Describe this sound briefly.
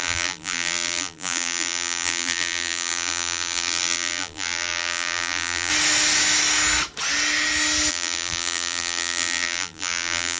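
Makita DTD152 18V cordless impact driver spinning free with no load: a steady motor whine.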